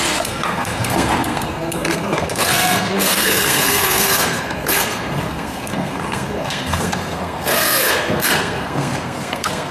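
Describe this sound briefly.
Cordless drill-driver working the screws of an electric scooter's battery compartment, in short runs, among clicks and clatter of screws and the plastic deck panel being handled.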